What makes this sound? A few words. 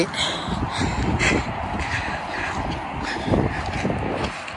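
footsteps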